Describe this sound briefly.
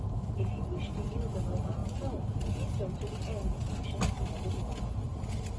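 Steady low running rumble of an E5 series Shinkansen, heard inside the passenger cabin, with indistinct voices in the background.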